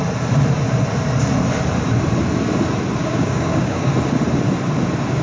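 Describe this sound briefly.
South Shore Line electric commuter train running along the track, heard from the front cab: a steady rumble of wheels on rail with an occasional click.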